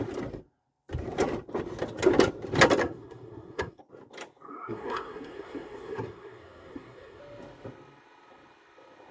Sound effects > Objects / House appliances
COMAv-Samsung Galaxy Smartphone VHS Tape Inserted to VCR, Start, Run, Stop, Eject, Insert Nicholas Judy TDC
A VHS tape being inserted into a VCR, starting, running, stopping, ejecting and inserting.
eject, insert, Phone-recording, run, start, stop, tape, vcr, vhs